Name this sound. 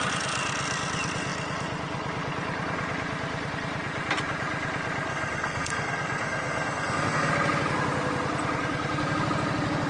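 engine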